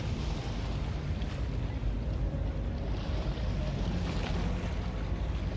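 Wind buffeting the microphone over choppy harbour water, with a boat engine running underneath as a steady low rumble.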